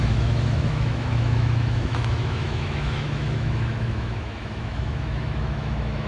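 Metra F40PH-3 diesel locomotive's engine running with a steady low drone as the train pulls away, slowly fading.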